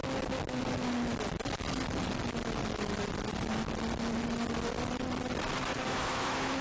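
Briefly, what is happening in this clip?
Racing sidecar outfit's engine running hard, loud, its note sinking and climbing several times as revs fall and rise.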